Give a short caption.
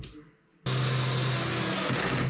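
Cordless drill/driver driving screws into a 6 mm plywood drawer bottom.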